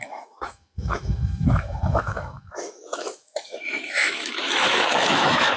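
Polyester tent fabric rustling and flapping as a folded pop-up hub tent is shaken out and handled. There is a low rumbling stretch about half a second in, and a longer, louder rustle over the last two seconds.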